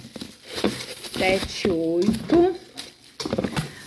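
Clear plastic bags on polycarbonate cups crinkling and rustling as the wrapped cups are lifted and handled, with scattered light clicks and knocks.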